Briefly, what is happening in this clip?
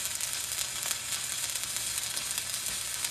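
Stick-welding (SMAW) arc from a 7018 rod running a vertical-up bead.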